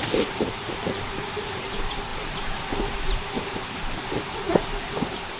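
Insects chirring steadily, with a few soft knocks and rustles scattered through.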